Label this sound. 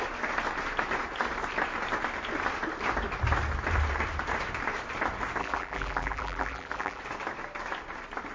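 applause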